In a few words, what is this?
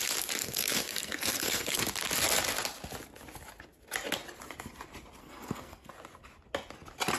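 plastic wrapping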